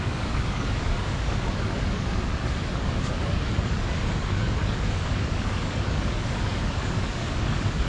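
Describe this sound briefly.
Fountain water rushing and splashing in a steady, unbroken wash of noise.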